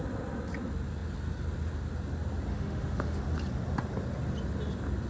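A few short, sharp pops of a tennis ball struck by rackets in a rally, over a steady low rumble.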